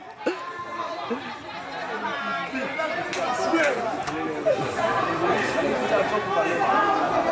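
Many voices talking at once: the overlapping chatter of spectators at an indoor soccer match, with no single voice standing out.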